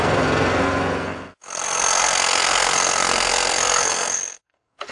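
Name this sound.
masonry saw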